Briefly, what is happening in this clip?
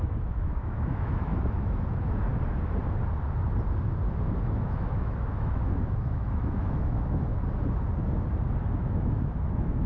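Steady road noise of a car driving in traffic: a continuous low rumble with tyre hiss.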